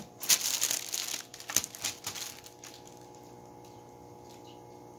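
Clear plastic shrink-wrap on a four-pack of firework tubes crinkling as the pack is handled and turned over, for about the first three seconds; after that only a faint steady hum remains.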